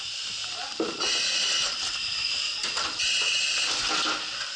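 Firefighter's breathing apparatus hissing with each inhalation, in loud bursts about two seconds apart, with a few knocks and rustles in the cluttered debris between breaths.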